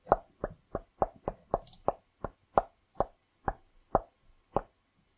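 Soft clicking at a computer: a run of about sixteen short, sharp clicks, coming about four a second at first and slowing to about one a second near the end.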